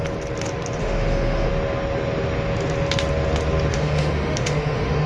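Crisp fried chicken skin crackling in a few sharp snaps as the piece is torn apart by hand, over a steady background hum.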